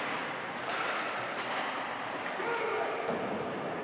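Ice hockey game in a rink: a few sharp knocks and thuds of play over a steady din of voices calling out in the large hall.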